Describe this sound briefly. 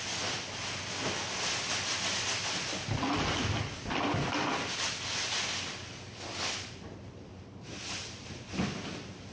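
Plastic bags rustling and plastic crates being handled, knocking and scraping.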